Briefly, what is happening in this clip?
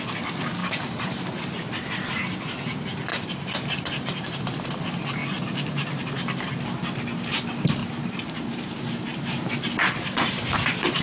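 French bulldog puppies panting faintly as they play, with many scattered light clicks and scuffs throughout.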